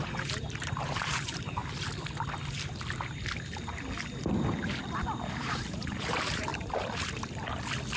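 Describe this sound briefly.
Bare feet wading and splashing through shallow water lying over grass, in irregular sloshing steps.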